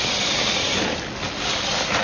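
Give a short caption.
A damp mix of cleaning powder and paste squeezed and crumbled by hand.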